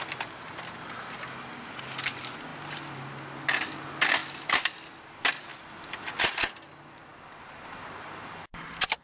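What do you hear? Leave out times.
Sharp plastic clicks and clacks of Nerf foam-dart blasters being handled, with magazines snapped in and slides primed. The clicks come irregularly and in quick clusters over a faint outdoor background.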